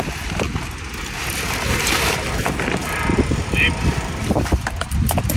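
Low, rumbling outdoor background noise with scattered light clicks and faint voices.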